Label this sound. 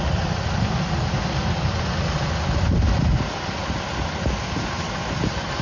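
combine harvester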